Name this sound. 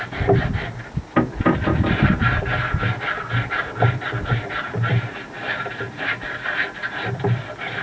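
emery cloth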